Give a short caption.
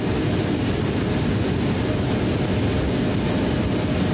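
Cabin noise of an Embraer E170 taxiing: the steady low rumble of its two GE CF34 turbofans at taxi power and the aircraft rolling.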